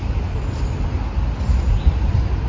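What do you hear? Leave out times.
Low, uneven rumble of wind buffeting the microphone, with a few faint, short bird chirps above it.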